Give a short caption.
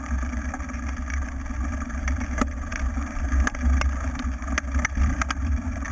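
Wind buffeting the microphone of a camera mounted on a mountain bike, a loud steady low rumble, with the knobby tyres rolling over grass and dirt and the bike clattering and clicking over bumps.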